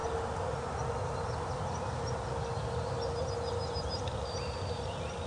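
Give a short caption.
Distant electric train running out of earshot: a faint steady rumble with a held hum that slowly fades.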